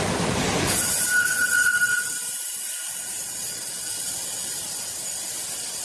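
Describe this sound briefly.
Large horizontal band sawmill running, its blade cutting lengthwise through a huge log: a steady, dense whir of blade and machinery.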